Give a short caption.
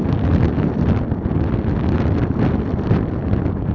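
Wind buffeting the helmet camera's microphone as a motor scooter rides along, a gusty rushing that drowns out most of the scooter's running sound.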